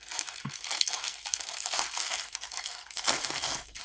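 Clear plastic bag crinkling steadily as it is handled and pulled open by hand.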